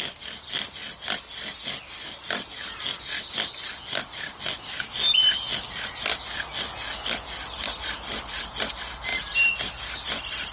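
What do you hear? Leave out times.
Bow drill friction fire being worked.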